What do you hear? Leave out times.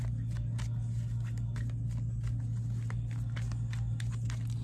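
A tarot deck shuffled by hand: scattered short clicks and slaps of the cards, over a steady low hum.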